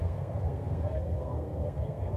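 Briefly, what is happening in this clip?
Dirt late model race car engines running at low speed, a steady low rumble, as the field circles slowly under a caution.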